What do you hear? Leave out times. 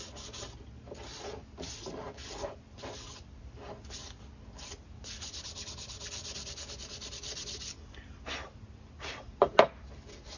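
A turned cedar inkwell being sanded by hand with sandpaper: runs of rasping strokes broken by a few short pauses.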